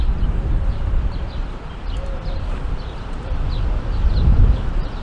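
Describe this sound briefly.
Wind rumbling on the microphone, with small birds giving short, falling chirps many times in the background.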